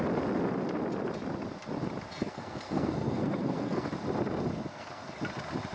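John Deere tractor engine running under load as it pulls a disc harrow and seed drill across the field, mixed with gusty wind buffeting on the microphone that swells and drops away a couple of times.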